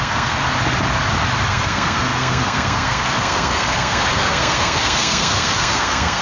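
Water pouring over a small stone weir, a steady rushing hiss that grows brighter about four and a half seconds in, with wind rumbling on the microphone underneath.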